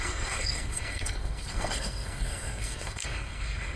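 Three sharp clicks from a Lew's Speed Spool baitcasting reel being worked in the hand, one right at the start, one about a second in and a loud one near three seconds, over a low steady rumble.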